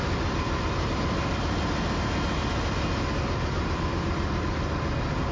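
Ship's engine-room machinery with its diesel generator sets running: a loud, steady din with a low hum and a thin, steady high tone.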